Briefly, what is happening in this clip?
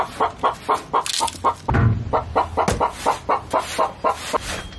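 Firewood being chopped and split with an axe.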